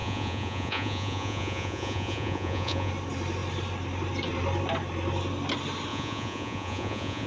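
JCB 3DX backhoe loader's diesel engine running steadily under digging load while the backhoe bucket scrapes through stony red soil, with a few sharp knocks as the bucket strikes stones and earth.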